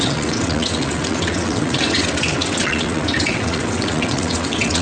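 Hard-boiled eggs frying in hot oil in a wok: a steady sizzle with frequent crackling pops.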